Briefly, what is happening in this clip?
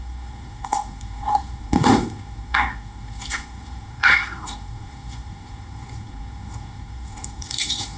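A small plastic slime container handled and opened: a few sharp clicks and knocks.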